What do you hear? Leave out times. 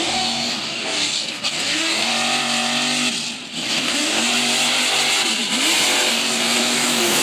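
Mega truck's engine revving hard.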